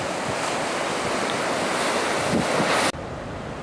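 Wind buffeting the camera microphone over sea surf washing against the rocks, with one strong gust thump a little past halfway. About three seconds in the sound cuts abruptly to a quieter, duller wash of sea and wind.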